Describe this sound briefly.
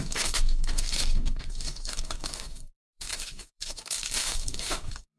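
Foil trading-card pack wrapper being torn open and crinkled by hand: a run of crackling rips and crumples.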